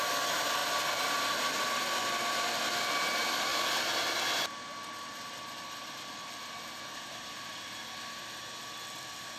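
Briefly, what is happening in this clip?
John Deere 9970 cotton picker running as it harvests cotton.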